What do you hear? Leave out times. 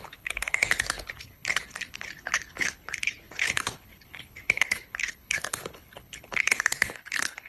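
A cat chewing food with wet smacking and crunching, a dense run of irregular clicks.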